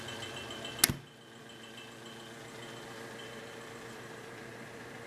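A late-1920s Frigidaire refrigerator's door shutting with a single sharp clunk about a second in. Its single-cylinder compressor hums steadily underneath, working hard under load while the cabinet cools down.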